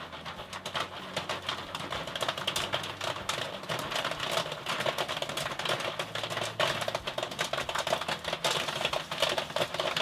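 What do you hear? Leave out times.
Jiffy Pop popcorn popping inside its foil pan as it is shaken over a gas stove burner.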